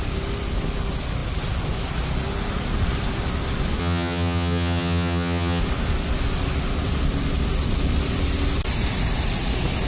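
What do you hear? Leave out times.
Steady traffic and road noise on a wet road heard from a moving vehicle: tyres hissing on wet asphalt and wind rushing, with engine drone underneath.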